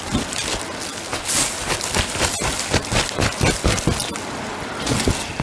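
Hands pulling packed dust and lint out of a commercial wet/dry vacuum cleaner's bin, plastic liner and mesh filter, making an irregular run of rustles and soft knocks.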